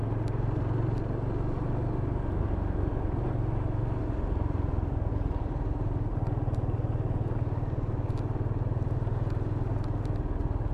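Motorcycle engine running steadily while riding along, with road noise and no change in speed.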